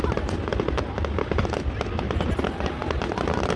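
Aerial fireworks display: many sharp bangs and pops from bursting shells in quick succession, over a steady low rumble.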